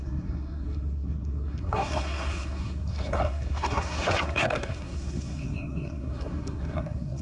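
Steady low wind rumble on the microphone, with bursts of rustling and a few sharp clicks between about one and a half and four and a half seconds in as fly line and tackle are handled. Two short high chirps follow about a second later.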